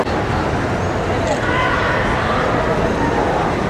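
Crowd chatter cuts off abruptly about a quarter second in, giving way to steady city street traffic noise with a low rumble and a few voices of people talking.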